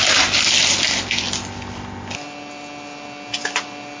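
Plastic bag crinkling and rustling for about a second and a half as coloured desiccated coconut is taken out of it, then two light ticks near the end.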